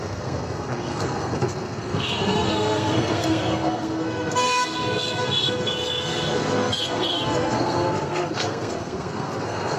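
Busy street traffic noise with vehicle horns tooting several times, around two and a half, four and a half and seven seconds in.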